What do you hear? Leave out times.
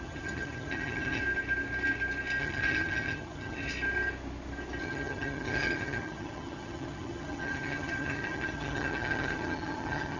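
Car engine idling at the tailpipe for an exhaust gas analysis, a steady low hum.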